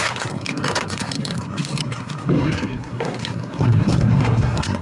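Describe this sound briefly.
Battle gunfire: rapid machine-gun bursts and single shots.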